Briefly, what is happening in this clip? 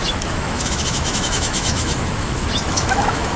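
Wild turkeys pecking birdseed off pavement: many short, irregular beak taps, with a few brief soft turkey calls, over a steady background hiss.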